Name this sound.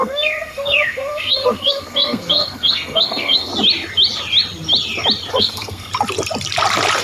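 bird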